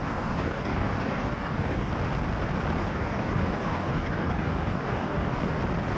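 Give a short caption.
Steady, even noise of a single-engine light airplane in flight, with engine drone and airflow over the microphone blended into one loud, unbroken rush.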